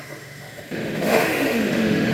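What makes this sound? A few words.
chainsaw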